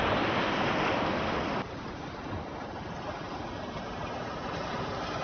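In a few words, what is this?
river rapids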